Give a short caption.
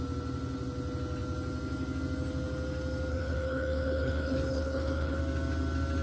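Front-loading washing machine drum spinning in its spin cycle.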